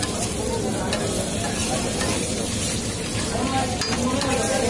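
Metal spatula scraping and knocking across a large flat metal griddle (tawa) while chicken pieces fry on it with onion and chilli, the oil sizzling steadily under irregular scrapes and clicks.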